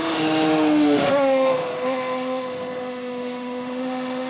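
Suzuki GSX-R 750 K8 sport bike's inline-four engine at high revs as it races past close by. Its pitch slides down, drops sharply at the loudest point about a second in as the bike goes past, then holds steady as it pulls away.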